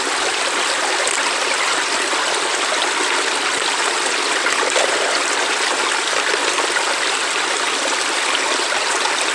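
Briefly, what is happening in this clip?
Small forest brook babbling and trickling steadily.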